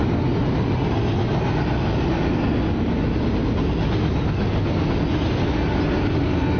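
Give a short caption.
Double-stack container train's well cars rolling past: a loud, steady rumble of steel wheels on the rails that holds without a break.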